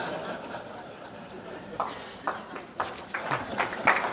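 Audience applause: a few scattered claps about two seconds in, growing into steady clapping from about four seconds.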